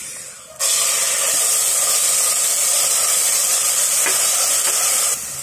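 Ginger-garlic paste, ground with vinegar, going into hot mustard oil in a frying pan. It sizzles loudly and suddenly about half a second in, holds steady, and eases off shortly before the end.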